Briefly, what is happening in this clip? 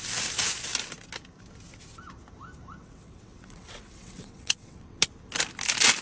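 Food-packaging handling sounds: crinkling plastic bags and cellophane wrap in several separate bursts, with sharp clicks and light clinks between them.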